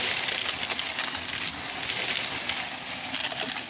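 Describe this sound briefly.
Shark Navigator upright vacuum running while it sucks up a pile of debris from carpet: beads, pennies and small hard bits rattle and clink up through the nozzle and hose over the steady motor noise.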